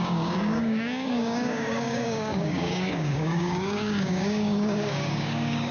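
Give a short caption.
Autocross touring-class race car engines running hard on a dirt track. They rev up and fall back again and again as the cars accelerate and back off for the corners.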